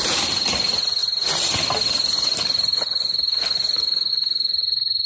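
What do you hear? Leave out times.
Animal sounds in short loud bursts over a steady high-pitched drone, which drops out and returns abruptly a few times.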